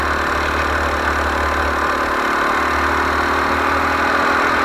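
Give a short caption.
Go-kart engine running at speed, heard from the kart itself, its pitch rising and falling as the kart accelerates and slows through the corners, over a steady low rumble.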